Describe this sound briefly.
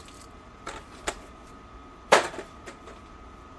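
Trading-card boxes and foil packs being handled and opened: scattered clicks, rustles and crinkles.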